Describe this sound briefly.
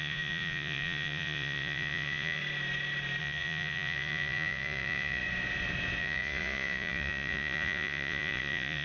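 Hexacopter's six electric motors and propellers running in steady flight, heard from a camera mounted on the airframe.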